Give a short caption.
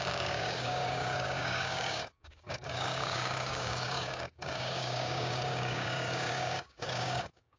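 Scroll saw running, its reciprocating blade cutting through a wood blank with a steady motor hum. The sound cuts off abruptly for a moment several times.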